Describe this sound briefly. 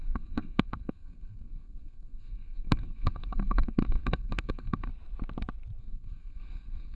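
Rumbling and knocking from an action camera strapped to a running French Bulldog's harness.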